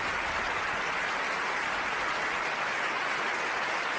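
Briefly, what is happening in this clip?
A large audience applauding.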